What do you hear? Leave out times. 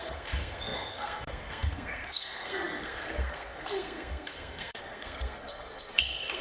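Table tennis rally in a large sports hall: a celluloid ball clicking repeatedly off bats and the tabletop, with thuds of footwork and short squeaks on the wooden floor. Voices and the play at other tables sound in the background of the echoing hall.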